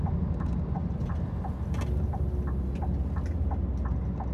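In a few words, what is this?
truck engine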